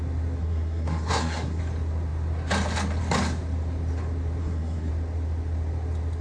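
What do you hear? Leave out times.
Diesel engine of a Case backhoe loader running steadily with a deep hum while the backhoe arm digs.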